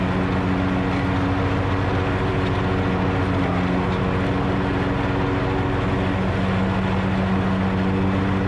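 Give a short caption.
Hustler Fastrak zero-turn mower with a 54-inch deck running steadily, its engine pitch wavering slightly, with the blades engaged and cutting grass.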